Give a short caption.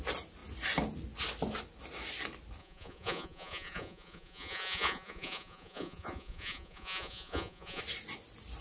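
Bread dough being knocked back and kneaded by hand in a stainless-steel bowl: irregular knocks and slaps of hand and dough against the metal, with rubbing and squishing in between.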